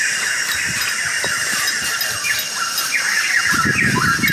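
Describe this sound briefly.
Outdoor ambience of insects droning steadily.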